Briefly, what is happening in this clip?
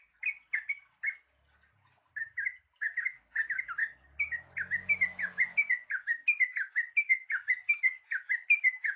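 Yellow-vented bulbul calling in a rapid, chattering run of short notes, broken by a few brief pauses. This is the bulbul's call to rivals or companions.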